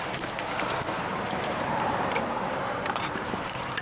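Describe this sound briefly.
Handling noise from a handheld camera being moved around inside a car cabin, over a steady background noise.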